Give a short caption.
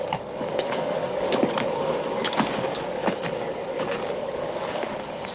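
Horse hooves clip-clopping along with a horse-drawn cart.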